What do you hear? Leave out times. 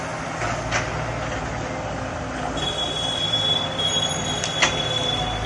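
Caterpillar E120 hydraulic excavator's diesel engine running steadily as it digs.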